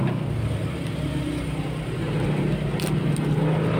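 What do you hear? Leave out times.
A motor vehicle engine running, its pitch shifting slightly.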